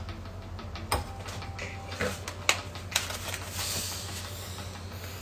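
Handling noises of a paper coffee bag being picked up: a few sharp taps and knocks, then the stiff kraft-paper bag crinkling and rustling for a couple of seconds.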